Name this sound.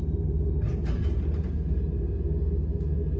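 rumble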